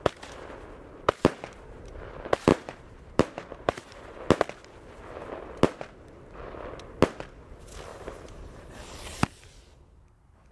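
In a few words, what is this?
fireworks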